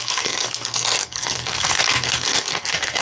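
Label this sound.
plastic packaging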